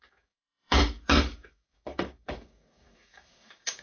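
Hammer striking a metal rivet setting tool to set a copper rivet through leather: two hard strikes about a second in, then a few lighter knocks and one more sharp tap near the end.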